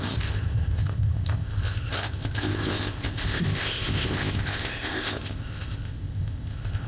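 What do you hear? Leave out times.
Clear plastic wrapping crinkling and cardboard rustling as a packed part is handled and unwrapped, in several bouts with a few sharp knocks in between.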